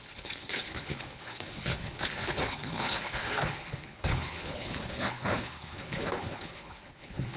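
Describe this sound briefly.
Cardboard box and its packing being handled while 3D printer parts are lifted out: irregular knocks, scrapes and rustling.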